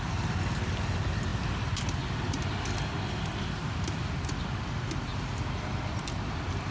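Metal tongs clicking against a steel pot as cilok are turned to reheat them, a handful of light ticks over a steady low rumble.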